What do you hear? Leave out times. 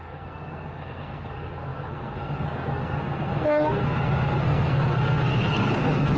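English Electric Class 50 diesel locomotive approaching at speed under power, its 16-cylinder engine growing steadily louder.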